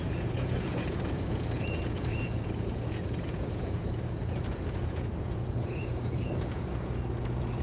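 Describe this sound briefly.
Historic rack-railway train with its He 2/2 electric locomotive running along the track: a steady low hum under rapid irregular clicking and rattling from the wheels and rack. Birds chirp a few times.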